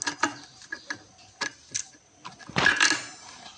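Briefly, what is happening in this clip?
Irregular small metal clicks and clinks of a brush cutter's clutch shoes, spring and fittings being handled and seated by hand.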